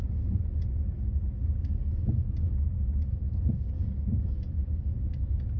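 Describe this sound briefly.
A car driving along a road: a steady low rumble of engine and tyres, with scattered light ticks and rattles.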